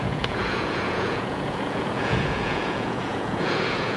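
Steady background noise, an even hiss-like rumble with no distinct tone, and one faint click about half a second in.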